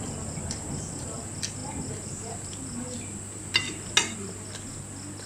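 Crickets chirping steadily: a high continuous trill with an even, rapid pulse. Two sharp clinks of a metal spoon on a plate come about three and a half seconds in.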